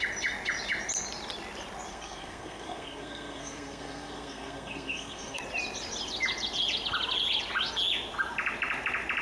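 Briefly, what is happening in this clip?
Nightingale singing in short, varied phrases of whistles and fast trills. Several phrases end in a loud, dry rattle of rapidly repeated notes.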